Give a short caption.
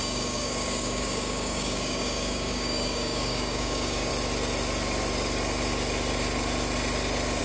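Portable band sawmill's engine running steadily under load while the band blade cuts lengthwise through a tulip poplar log, the sawhead travelling along the cut.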